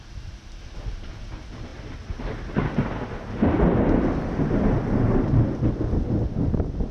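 Thunder over steady heavy rain: a crack breaks about two and a half seconds in, turns louder a second later, and rolls on in a long rumble.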